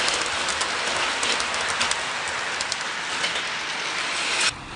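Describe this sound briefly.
HO-scale model train running on a layout, a low steady rumble of wheels and motor.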